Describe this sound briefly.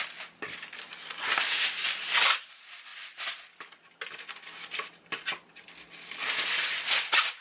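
Aluminium foil being pulled off a roll and torn into sheets, over and over, with bursts of crinkling and rustling between short pauses.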